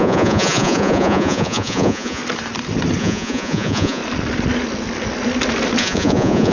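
Mountain bike riding a dirt trail: tyre noise and the bike rattling and clicking over bumps, with wind on the microphone. It is louder in the first second or so and again near the end.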